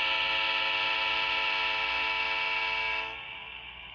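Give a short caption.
HO-scale Atlas EMD SDP35 model locomotive's Quantum Sound decoder playing a diesel engine running.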